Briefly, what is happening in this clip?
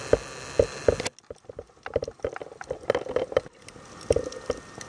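Underwater sound picked up by a submerged camera: dense, irregular crackling and clicking.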